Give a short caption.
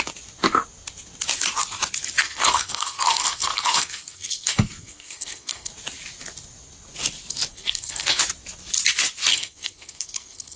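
Hands squeezing and kneading glossy pink glitter slime: wet, sticky pops and crackles of trapped air coming in irregular clusters with short quiet gaps.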